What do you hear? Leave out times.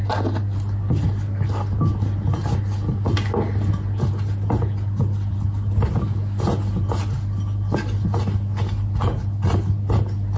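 Irregular clicks and knocks of a utensil and containers against a ceramic mixing bowl as ingredients are added and stirred.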